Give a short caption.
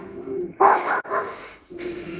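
Recorded dog barking played through a small smart speaker.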